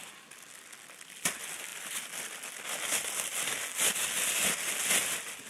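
Plastic bag crinkling and rustling as hands rummage through a backpack, loudest in the second half, with a single sharp snap about a second in.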